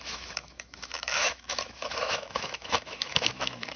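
Plastic wrappers of individually wrapped Krabby Patties gummies crinkling and rustling as they are dug out of their cardboard box, in a run of short crackles.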